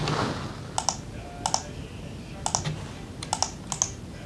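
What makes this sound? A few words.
computer mouse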